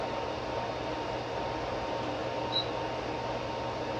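Steady whir of lab test-instrument cooling fans, loud in the room, with two short high beeps from the oscilloscope's front-panel keypad: one at the start and one nearly three seconds in.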